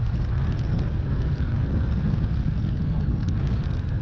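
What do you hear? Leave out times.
Loud, steady wind buffeting on the microphone of a camera aboard an open outboard fishing boat running fast through rough, rainy sea.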